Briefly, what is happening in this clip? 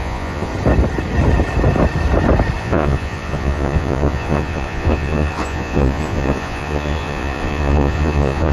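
Road vehicle noise with wind buffeting the microphone, and irregular knocks and thuds throughout.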